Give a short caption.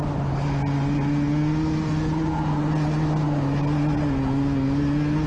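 Rotax Max 125cc two-stroke single-cylinder kart engine at racing speed, heard onboard: a high, steady engine note that drops in pitch several times as the kart slows for corners and climbs again as it accelerates out.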